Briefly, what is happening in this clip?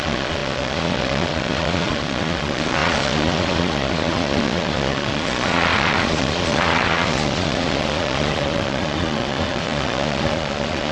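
A motor running steadily with a constant hum, under an even rushing noise.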